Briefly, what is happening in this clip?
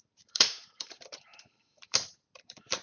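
Plastic and foil card packaging being torn open and crinkled: the wrapping of a trading-card booster box and its booster packs being opened by hand. It is irregular crackling with a few sharp clicks, a brief pause.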